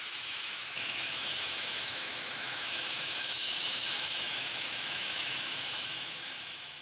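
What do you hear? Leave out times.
Marinated chicken breast sizzling in oil in a nonstick frying pan.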